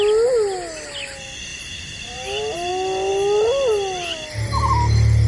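A wild animal gives two long, clear calls about three seconds apart, each rising in pitch and then falling away, over a steady high chirring of night insects.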